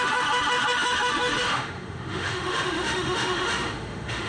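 Coach bus's multi-tone horn sounding in two long blasts of several wavering tones together, with a short break a little under two seconds in.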